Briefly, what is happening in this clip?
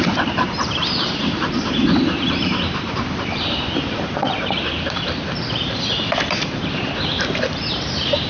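Dogs panting, with a few sharp clicks scattered through.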